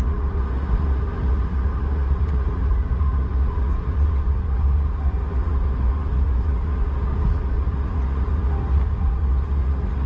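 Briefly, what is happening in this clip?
Steady cabin noise inside an Airbus A220 taxiing after landing: a low rumble from its Pratt & Whitney PW1500G geared turbofans at idle, with a steady hum held above it.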